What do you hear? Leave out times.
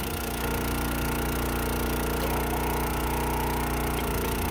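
Countyline 25-ton gas log splitter's small engine running steadily while the hydraulic ram drives logs onto the wedge, with the wood cracking as it splits.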